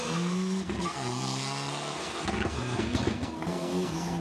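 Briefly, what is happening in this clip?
Ford Sierra Cosworth Group A rally car's turbocharged Cosworth YB four-cylinder engine at full throttle on a stage.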